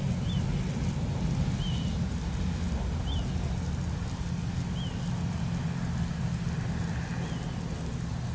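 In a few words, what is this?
bird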